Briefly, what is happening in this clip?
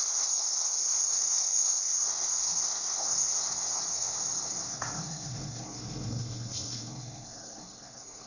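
Tamarind water poured into hot oil in an aluminium kadai, sizzling loudly.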